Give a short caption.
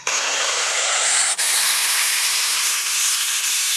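Starship SN8's Raptor rocket engines relighting for the flip and landing burn.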